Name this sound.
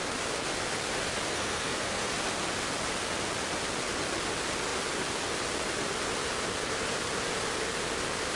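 wind noise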